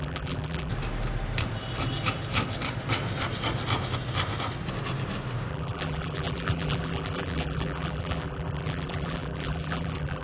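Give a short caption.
Flat-blade screwdriver scraping rust off a steel scissor blade around the pivot hole: a steady run of short scraping strokes.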